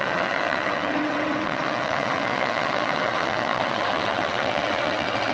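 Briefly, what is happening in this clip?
Scania R500's V8 diesel engine running steadily as the truck drives slowly past at close range.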